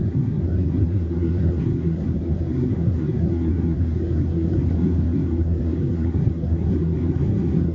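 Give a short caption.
Steady low rumble of a Boeing 737-800 in flight, its CFM56-7B engines and the airflow heard inside the passenger cabin.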